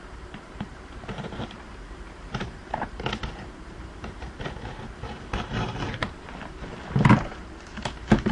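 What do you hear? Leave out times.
A large cardboard box being cut open and its flaps handled: scattered scrapes and rustles of cardboard and tape.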